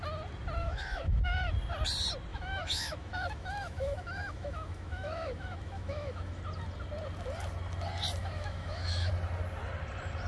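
Meerkat pups calling: a rapid run of short chirps that rise and fall in pitch, two or three a second, thinning out near the end. A brief thump about a second in is the loudest sound.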